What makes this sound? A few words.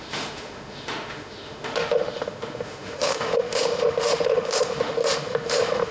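ratchet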